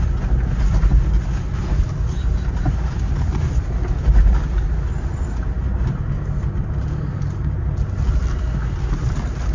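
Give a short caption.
Low, steady rumble of a Toyota Hilux's 2.8-litre diesel engine and tyres driving over a rough dirt track, heard from inside the cabin, with a few knocks from bumps.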